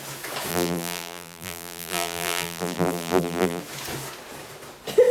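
A cardboard box being handled and opened, its flaps scraping and rustling in irregular bursts, with a short pitched sound about five seconds in, the loudest moment.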